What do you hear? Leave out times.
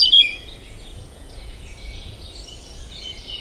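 Birds chirping in short, high bursts.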